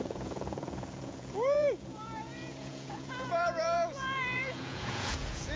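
Helicopter running steadily overhead while lifting a heavy slung load, a continuous low drone. Over it come short swooping pitched sounds rising and falling, the loudest near two seconds in and a cluster of them in the second half.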